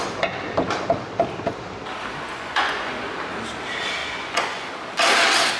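Hand tools clinking and tapping against metal under a car, a quick run of sharp metallic clicks as a wrench is worked on a bolt. A thump follows, and then a short hiss near the end.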